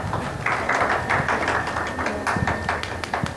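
Brief, soft applause: scattered hand claps from a few people, thickening about half a second in and dying away just before the end.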